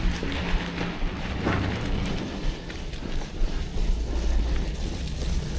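Bicycle tyres rolling over a gravel and dirt track, with a low rumble of wind on the action camera's built-in microphones, which have a foam windscreen fitted.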